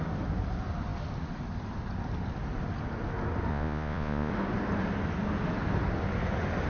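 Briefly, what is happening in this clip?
Steady wind noise buffeting the microphone, a constant low rumble with a rushing hiss above it.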